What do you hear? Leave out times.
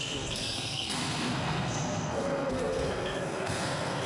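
Indoor volleyball rally heard in an echoing sports hall: the ball being struck, sneakers squeaking on the court floor and players' voices.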